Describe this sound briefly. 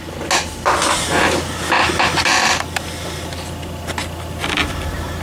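Scattered short clinks, clicks and rustles of hands handling the horn strobe's power leads and small metal parts as the unit is unplugged, over a faint steady low hum.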